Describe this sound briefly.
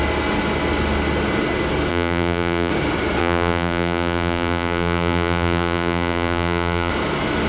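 Oxy-fuel cutting torch burning with a steady roaring hiss while it heats and cuts a steel flat bar, throwing sparks.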